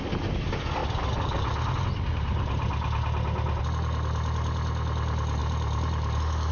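Engine of an old farm tractor running steadily as it is driven along, with a strong low engine note throughout.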